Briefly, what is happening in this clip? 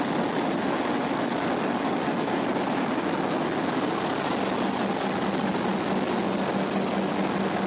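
Steady drone of a C42B ultralight's engine and propeller in flight, heard inside the cabin, mixed with rushing airflow and a constant low hum.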